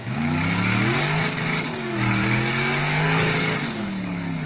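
Mud-bog truck's engine revving hard in the mud pit, its pitch climbing and falling two or three times and easing down near the end.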